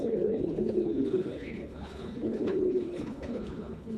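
Domestic pigeons cooing, low, wavering coos repeating through the whole stretch, with a few faint clicks.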